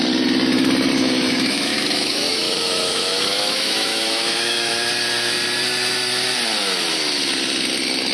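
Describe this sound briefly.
Stihl chainsaw carving into a sassafras stump.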